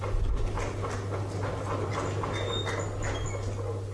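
Audience applause right after the talk ends: many quick overlapping claps or knocks. Near the start there is a single low thump, the loudest sound here.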